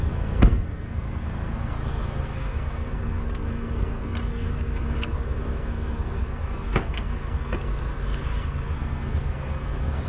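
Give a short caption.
Car engine idling steadily.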